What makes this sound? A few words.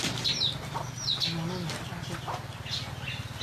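bird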